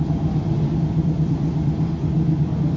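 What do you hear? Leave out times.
Helsinki Metro train heard from inside the carriage while running at speed.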